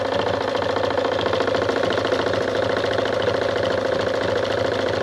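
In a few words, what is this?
sewing machine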